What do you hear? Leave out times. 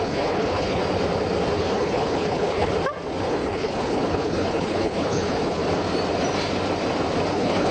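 LDH1250 diesel-hydraulic shunting locomotive approaching and passing.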